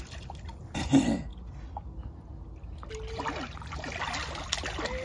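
Sea water lapping and trickling at the shore, with a short louder sound about half a second in.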